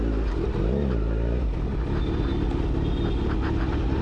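Kawasaki Z900's inline-four engine running under way, over a steady low rumble; its pitch rises and falls briefly about a second in.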